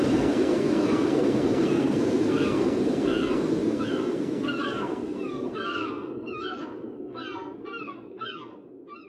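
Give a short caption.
Outdoor street ambience.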